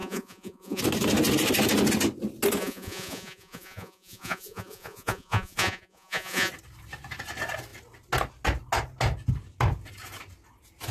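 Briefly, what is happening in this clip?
Irregular taps, clicks and knocks of hand work fitting PVC electrical conduit and its clamps to a brick wall, with a few longer scraping, rustling stretches of handling.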